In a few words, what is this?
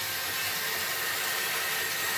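bandsaw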